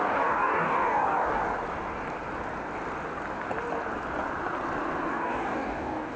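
Road traffic noise heard from a bicycle riding along a cycle path beside a busy road, a steady rush that swells about half a second in and eases off after.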